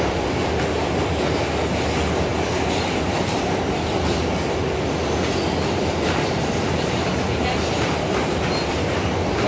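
Inside an R160 New York subway car running between stations: a steady, loud rumble of the train in motion, with a few faint clicks from the wheels on the track.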